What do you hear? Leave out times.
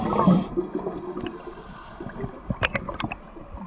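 Scuba diver's regulator breathing heard underwater.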